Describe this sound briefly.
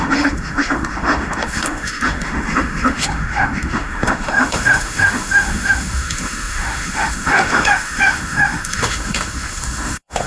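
Farmyard poultry calling in runs of short repeated notes, with sharp clinks of metal skewers against a steel charcoal grill as they are laid across it.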